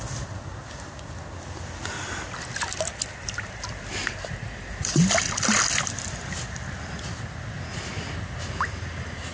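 Lake water sloshing and lapping in the shallows, with a few small splashes and a louder splashy burst about five seconds in, as a small dog swims close by.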